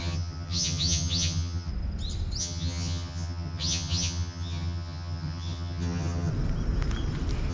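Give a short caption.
Small birds chirping in several short clusters of quick high notes, over a steady low outdoor rumble.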